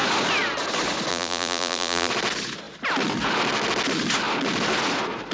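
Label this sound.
gunfire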